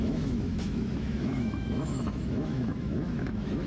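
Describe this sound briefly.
Motorcycle engines revving up and down, several pitches rising and falling over one another above a steady low rumble.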